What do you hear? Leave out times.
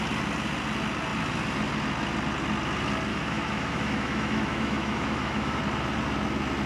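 Tractor diesel engines running steadily under load as they pull rotary tillers through a flooded rice paddy.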